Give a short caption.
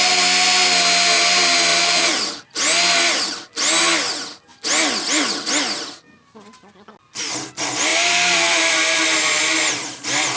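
An angle grinder with a sanding pad runs against the wood and is switched off.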